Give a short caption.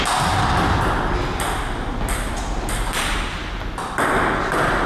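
Table tennis ball struck back and forth in a rally, a string of sharp, irregular clicks as it hits the bats and bounces on the table.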